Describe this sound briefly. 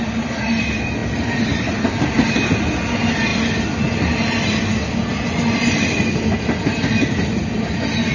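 Double-stack intermodal container well cars rolling steadily past on the rails: a continuous wheel-on-rail rumble with high, wavering wheel squeal coming and going and occasional clanks.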